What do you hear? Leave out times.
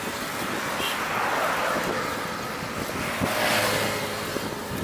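Wind rushing over the microphone of a camera on a moving motorcycle.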